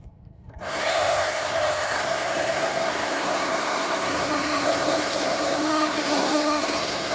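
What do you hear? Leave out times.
Battery-powered Stihl chainsaw cutting along a fallen log: the motor starts abruptly from silence with no idle, runs at a steady whine whose pitch wavers and dips under load.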